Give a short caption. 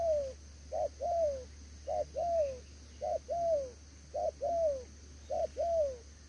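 Spotted dove cooing.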